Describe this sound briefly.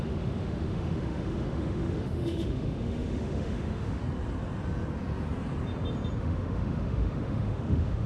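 Steady rumble of trains and road traffic.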